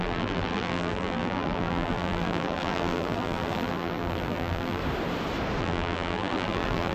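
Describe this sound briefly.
Rushing whitewater of the Upper Gauley River: a steady, loud wash of moving water with wind buffeting the microphone.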